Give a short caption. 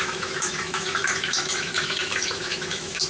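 Tea pouring from a china teapot into a porcelain teacup, a steady trickle.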